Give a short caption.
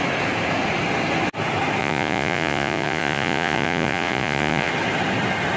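Steady noise inside an aircraft cabin in flight, the engines and rushing air making an even, continuous sound.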